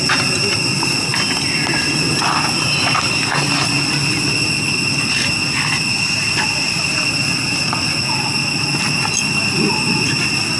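Insects droning in several steady high tones, with scattered faint clicks and rustles.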